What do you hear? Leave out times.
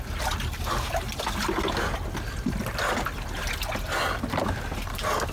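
Icy water sloshing and trickling in a water-filled chest freezer as a man lowers his body into it.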